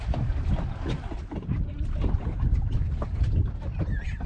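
Wind buffeting the microphone over open water, with a steady low rumble and scattered short clicks and knocks.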